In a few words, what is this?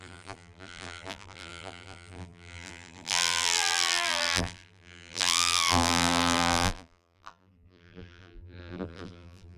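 cordless drill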